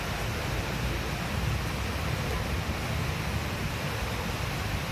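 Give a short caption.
Heavy rain and road traffic on a flooded street: a steady wash of noise with a low rumble of vehicles driving through standing water.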